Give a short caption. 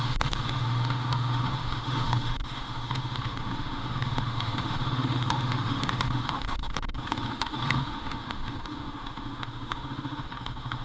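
Motorcycle engine running steadily at low road speed on a wet road, with wind and rain noise on the camera and many small ticks.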